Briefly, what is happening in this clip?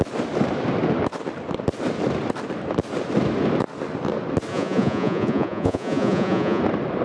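A 19-shot consumer firework battery (cake) firing its shots one after another.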